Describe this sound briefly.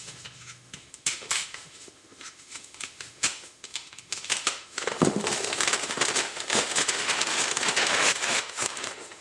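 Taped-up paper mailer envelope being opened by hand: scattered rustles, scrapes and crinkles of paper and tape.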